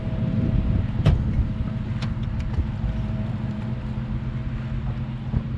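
Steady low engine hum, with a couple of light clicks about one and two seconds in.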